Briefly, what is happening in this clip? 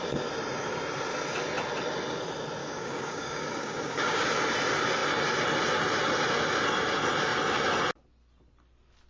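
Gas torch flame hissing steadily as it heats a pure gold tube bangle on a soldering block.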